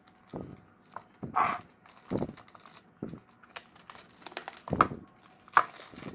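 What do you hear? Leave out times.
Tape being peeled off a painted canvas: irregular crackling rips and crinkles from the bunched-up strips, with a few sharper snaps.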